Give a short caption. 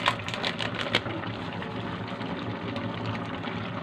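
A pot of pakbet vegetables simmering on the stove with a steady watery hiss.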